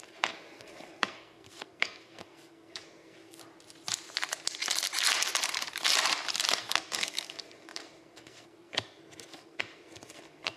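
Foil wrapper of a hockey card pack being torn open and crinkled, a dense crackle for about three seconds mid-way. Before and after it come scattered light clicks of trading cards being flicked and shuffled in the hand.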